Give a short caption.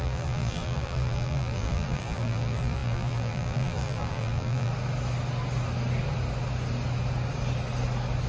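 A steady low electrical or mechanical hum with a faint hiss over it, unchanging throughout.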